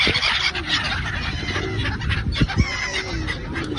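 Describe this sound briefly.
A big flock of gulls calling without a break, a dense chorus of overlapping harsh cries.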